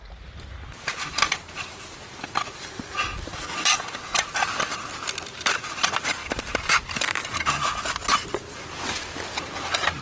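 Irregular sharp clicks and short scraping strokes of stone striking and rubbing against hard stone and metal pieces by hand, some strokes ringing briefly.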